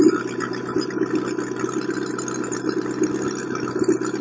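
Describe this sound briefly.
O.S. FF-320 Pegasus four-cylinder model aircraft engine, fitted with twin CDI spark ignition and turning an 18x12 propeller, running steadily on its first tank of fuel during break-in.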